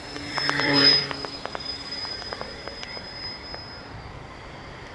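Small electric motor and propeller of a radio-controlled annular-wing model plane whining as it flies past close by. It swells to its loudest about a second in, then fades as the plane moves away, its high steady whine dying out near the end.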